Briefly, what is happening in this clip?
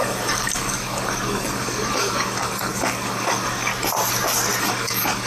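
Close-miked eating sounds: a person chewing and smacking on a mouthful of food, with scattered sharp clicks.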